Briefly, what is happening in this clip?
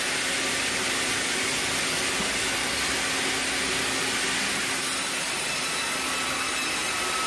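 Large sawmill band saw running steadily, its blade cutting red meranti timber into boards, with a constant hum under the cutting noise.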